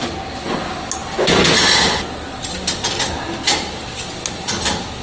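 Cooking clatter at a sweet-pancake street stall: scattered light clicks and taps, and one short, loud noisy burst about one and a half seconds in.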